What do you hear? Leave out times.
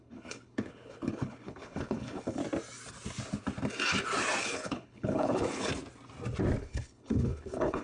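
Cardboard shipping box being opened by hand: tape cut and pulled, flaps folded back, and cardboard scraping and rustling as an inner box is slid out, with scattered sharp knocks and clicks.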